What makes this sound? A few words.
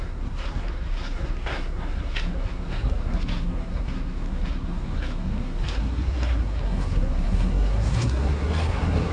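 footsteps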